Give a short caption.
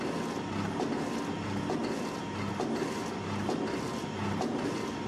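AMS DXDK-80 automatic granule form-fill-seal packaging machine running.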